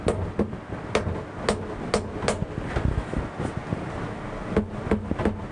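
Rubber mallet tapping an aluminium block down in a milling machine's vise: a run of quick taps, a pause, then three more near the end. The taps are settling the workpiece flat on its spacer before it is clamped tight. A steady background noise runs underneath.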